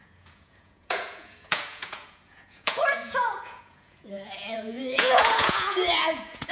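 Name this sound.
children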